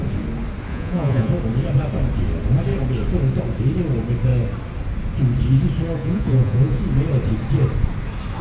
Chiang Kai-Shek Memorial Hall - Protest
Off factory workers to protest on behalf of the connection description published, Traffic Noise, Sony PCM D50 + Soundman OKM II